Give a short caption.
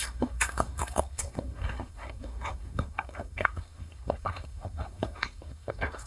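Close-miked wet chewing of soft chocolate castella sponge cake with orange jam: many small sticky mouth clicks and smacks.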